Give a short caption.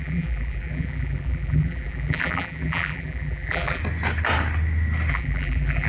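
Bypass pruning shears snipping chili pepper stems: a dozen or more short, sharp clicks and snips at irregular intervals, over a faint steady high whine.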